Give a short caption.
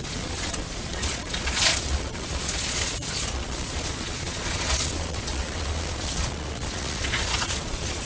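Hands kneading and squeezing raw ground beef in a glass bowl, faint irregular squishing with an occasional light tick, as curing salt is worked through the meat.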